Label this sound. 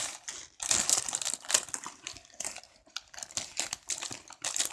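plastic wrapper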